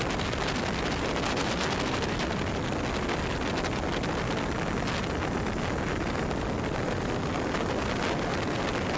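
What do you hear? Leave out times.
Steady wind noise buffeting the microphone of a camera on a vehicle moving at road speed, mixed with the vehicle's engine and road noise. No distinct engine note stands out.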